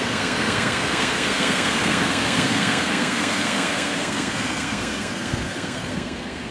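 PKP Intercity passenger coaches rolling past at speed: a steady rush of wheels on rail, easing slightly over the last couple of seconds.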